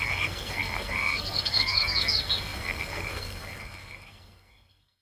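A chorus of frogs calling in short, repeated croaks, fading out over its last couple of seconds.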